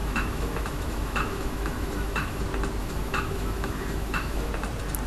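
Clock ticking steadily, about two ticks a second, alternating loud and soft ticks.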